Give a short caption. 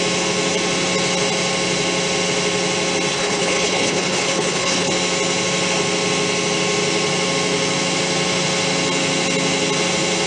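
Steady machine hum in a workshop.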